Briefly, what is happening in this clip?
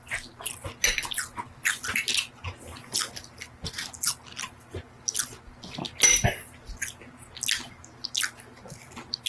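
Close-miked chewing of a crisp sugar cone.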